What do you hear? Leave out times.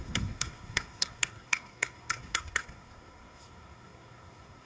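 A stick tapped against a concrete driveway as an improvised distraction for a puppy.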